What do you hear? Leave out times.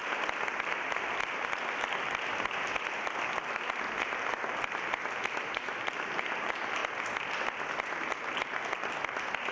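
Concert audience applauding steadily: dense, even clapping from many hands.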